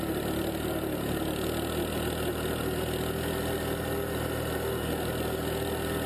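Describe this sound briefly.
ATV engine running at a steady trail speed, close and loud, as a constant drone whose pitch rises and falls only slightly.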